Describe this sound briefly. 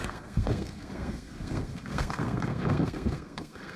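Leaves and branches rustling and scraping over the camera and the kayak as the boat is pulled by hand through overhanging brush, with scattered cracks and knocks of twigs and the hull.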